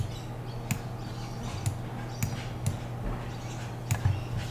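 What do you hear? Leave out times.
Computer mouse clicking and scroll-wheel ticking, sparse and irregular, as the on-screen map is dragged and zoomed, over a faint steady electrical hum.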